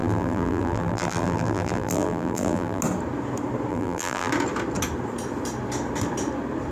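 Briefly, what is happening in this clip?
Metal tools clinking and knocking against the magneto rotor and engine case of a Honda CG125 as the magneto is taken apart: a handful of sharp metallic strikes.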